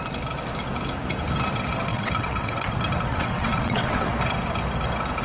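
Steady low mechanical rumble, like a running engine, with faint high tones above it and two faint clicks about a second apart near the middle.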